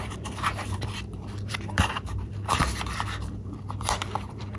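Hands handling a plastic earbud charging case and its cardboard box. Soft rustling and scraping, with a few sharp clicks and taps about two, three and four seconds in.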